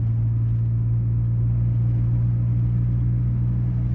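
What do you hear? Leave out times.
Steady low drone of a car's engine and road noise heard inside the cabin.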